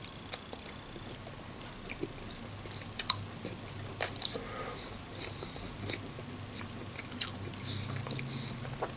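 A man chewing a mouthful of German sausage in a bun with peppers and onions, close to the microphone: faint chewing with scattered sharp mouth clicks, over a low steady hum.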